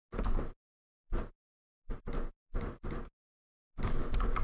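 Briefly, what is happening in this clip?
Computer keyboard typing in short scattered bursts of key clicks with dead silence between them.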